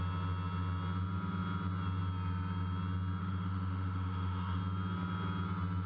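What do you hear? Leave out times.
DJI Phantom quadcopter's motors and propellers humming steadily, heard from the camera mounted on the drone as it comes down low over the sand to land. The pitch wavers slightly.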